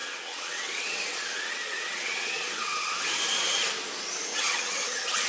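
Yokomo MR4TC 1/10-scale RC drift car's electric motor and drivetrain whining, the pitch rising and falling again and again as the throttle is worked, over a steady hiss.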